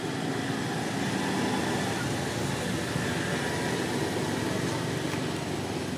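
Steady outdoor background noise: an even rumble and hiss with a faint hum running through it, and no distinct event.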